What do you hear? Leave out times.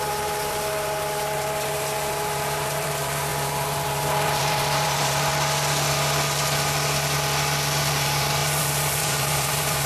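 Compact tractor engine driving a WoodMaxx FM-78H PTO flail mower fitted with Y-blades, its rotor spinning as it cuts grass.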